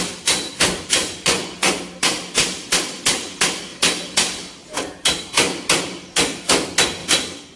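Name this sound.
hammer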